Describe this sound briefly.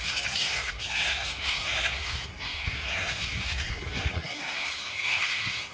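A flock of white cockatoos calling with harsh, overlapping screeches.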